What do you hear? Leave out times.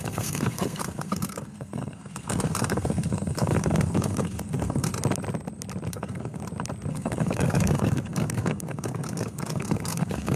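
Riding noise picked up by a bicycle-mounted camera.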